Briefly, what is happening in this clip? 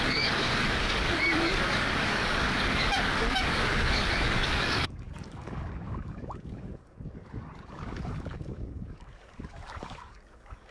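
Common moorhen chicks peeping.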